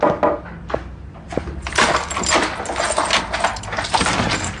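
A few knocks on a wooden apartment door, then a long clicking rattle of keys and a lock being worked as the door is unlocked from inside.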